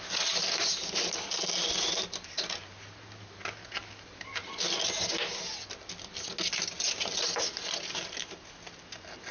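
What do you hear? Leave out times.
Paper rustling as sandpaper and a sanding belt are handled.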